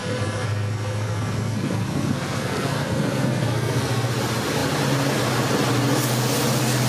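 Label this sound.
diesel locomotive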